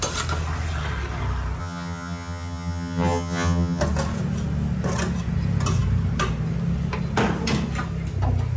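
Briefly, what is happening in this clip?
Chicken sizzling as it fries in a pan, with a metal spoon stirring it and clinking and scraping against the pan at irregular intervals.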